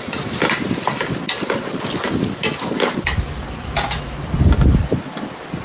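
Wooden spatula stirring thick mutton masala in a nonstick pot: irregular scrapes and clicks of wood against the pan over a faint sizzle. A dull, louder bump comes a little before four and a half seconds in.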